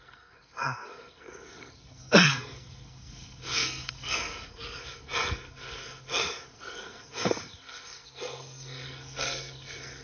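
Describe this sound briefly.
A cyclist panting hard from the effort of an uphill climb.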